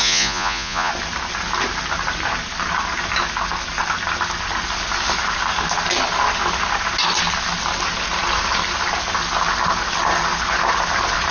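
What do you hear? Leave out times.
Whole chicken deep-frying in hot ghee in a karahi, a steady crackling sizzle. A few sharp clicks of metal tongs on the pan come as the chicken is turned over.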